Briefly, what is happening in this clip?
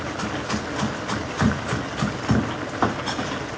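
Chef's knife chopping cilantro on a wooden cutting board: a run of light, quick taps.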